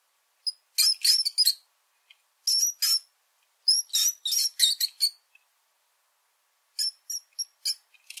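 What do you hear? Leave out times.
Mouse squeaking.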